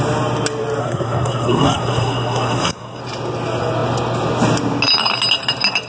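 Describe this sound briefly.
Steel bearing puller clinking and rattling as it is slid over the splined input shaft of an Eaton Fuller 10-speed transmission.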